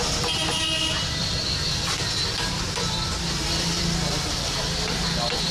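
Small hammer tapping on the metal collar and handle of a bolo clamped in a bench vise: six sharp taps, three in quick succession and then three more a couple of seconds later, over a steady low hum. A short horn-like toot sounds near the start.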